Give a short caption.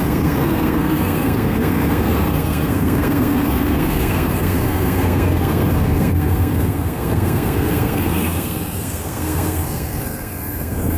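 Freight cars rolling past at close range.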